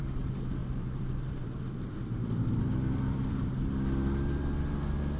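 1985 Vespa P150S scooter's two-stroke single-cylinder engine running while riding, its note rising a little for a couple of seconds around the middle. The rider says it stutters ('brebet') and pulls poorly, which he puts down to a dirty carburettor he has not cleaned.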